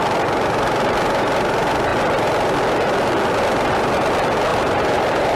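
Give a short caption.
Coleman mini bike's small single-cylinder four-stroke engine running steadily and loud under the rider.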